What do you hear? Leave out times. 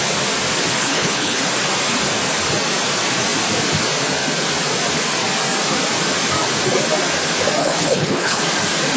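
Steady rushing hiss of power tools and dust extraction running without a break in a workshop demonstration.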